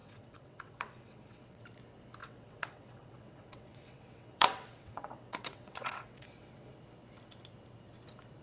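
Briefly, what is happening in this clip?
Scattered light clicks and taps of small hand tools and plastic R/C truck parts being handled while a gear cover and wheel are refitted.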